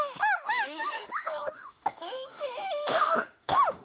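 A man laughing hard and loudly, breaking into a couple of short coughs near the end.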